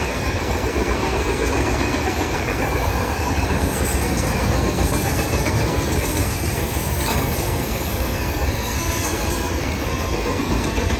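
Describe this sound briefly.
Freight train cars (covered hoppers and open hoppers) rolling past, their steel wheels running on the rails with a steady, loud rumble.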